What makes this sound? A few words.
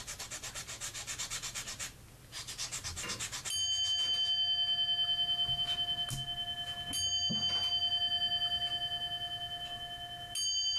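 bell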